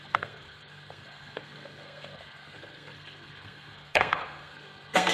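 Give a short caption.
Fingers of choux-like dough deep-frying in hot oil in a pan: a steady sizzle with a few sharp crackling pops.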